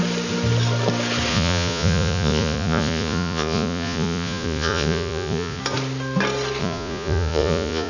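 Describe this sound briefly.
Beef stir-fry sizzling in a steel wok while a spatula stirs and scrapes it around the pan, with frequent short scraping strokes over a steady frying hiss.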